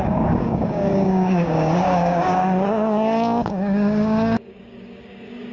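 Rally car engine revving hard, its pitch rising and falling as it works through the gears, with one sharp crack a little past halfway. About three-quarters of the way through it cuts off abruptly, and a fainter engine sound takes over and grows louder.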